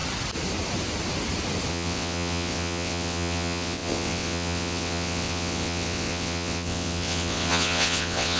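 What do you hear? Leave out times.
Steady rushing of a waterfall, with a few short sharp sounds over it at intervals.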